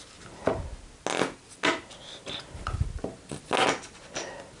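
A handful of short scraping and tapping sounds from a paintbrush being loaded with acrylic paint on a palette, the loudest nearly four seconds in.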